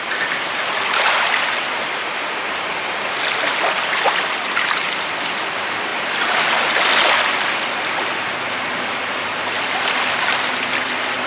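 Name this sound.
sea waves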